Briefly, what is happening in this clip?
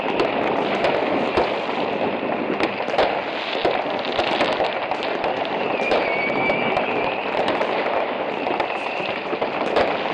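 Many fireworks and firecrackers going off at once across a town: a dense, unbroken crackle of bangs with a few short whistling rockets.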